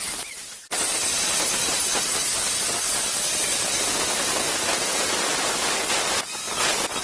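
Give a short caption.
Angle grinder with a cut-off disc cutting through an engine sump, a loud steady whine.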